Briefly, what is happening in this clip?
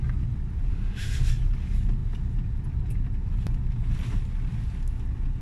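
Car driving over a rough dirt track, heard from inside the cabin: a steady low rumble of engine and tyres.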